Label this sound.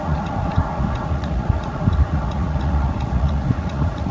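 ticking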